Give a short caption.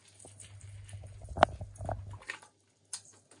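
Plastic squeeze bottle being handled and squeezed as hydrogen peroxide is squirted over a paper-wrapped skull: irregular crackles and sharp clicks.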